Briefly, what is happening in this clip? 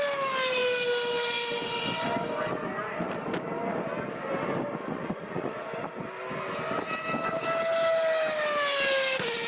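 Formula One cars' 2.4-litre V8 engines running at very high revs as they pass on the circuit, one car after another. The pitch falls in long slides several times and climbs again between them.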